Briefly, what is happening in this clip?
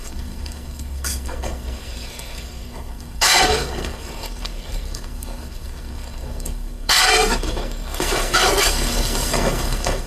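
Metal spatula scraping and clinking against a frying pan in scattered strokes as an omelette is loosened and folded, with a faint sizzle from the pan.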